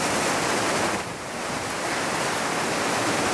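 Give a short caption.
Steady loud rush of ocean surf and churning sea water, with wind buffeting the microphone.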